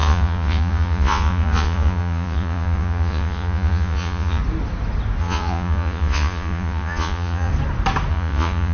Athen, Palaio Faliro, Leof. Posidonos - beachball players
stereo beachball players at Leof. Posidonos
(Sony PCM D50, DPA4060)
Paleo Faliro, Greece, 6 April